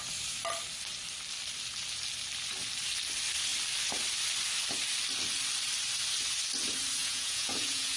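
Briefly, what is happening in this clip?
Pork and vegetables sizzling in a wok while a metal ladle stirs them, with scattered clinks and scrapes of the ladle against the pan.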